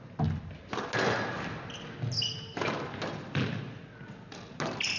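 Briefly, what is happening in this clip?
A squash rally.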